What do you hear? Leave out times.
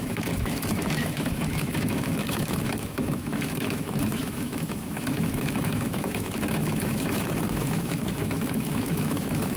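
A steady rain shower, with countless drops pattering on a hard surface.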